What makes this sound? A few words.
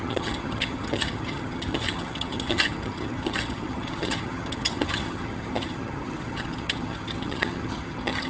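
footsteps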